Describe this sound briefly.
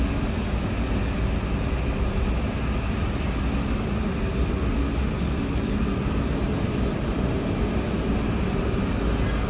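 Inside a Siemens C2 Munich U-Bahn train running: a steady rumble of the wheels on the rails, with a whine made of several tones from the traction drive.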